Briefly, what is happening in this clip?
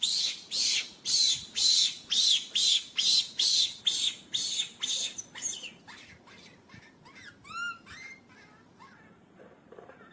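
Animal sounds.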